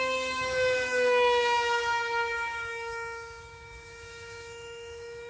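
Radio-controlled foam Su-27 model jet's electric motor whining in flight: one steady tone with many overtones. It gets louder and drops in pitch as the model passes, about a half to one and a half seconds in, then runs on more faintly at a steady pitch.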